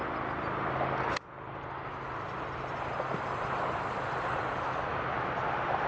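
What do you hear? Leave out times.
Steady outdoor rumble and hiss of distant motor traffic, with faint low engine hums that shift in pitch.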